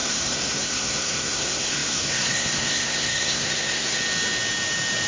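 Steady hiss of workshop background noise, with a thin, steady high whine joining about two seconds in.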